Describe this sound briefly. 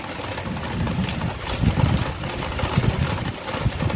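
Light rain tapering off: a steady soft hiss with scattered drips and taps. A few low rumbles come and go.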